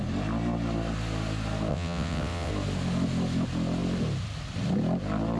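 850 cc twin-cylinder ATV engine revving hard and holding high revs. The revs fall away about four seconds in, then climb again near the end.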